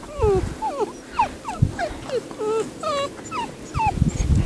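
Puppy whining: a rapid string of short, high whimpers, about three or four a second, many dropping in pitch, stopping shortly before the end.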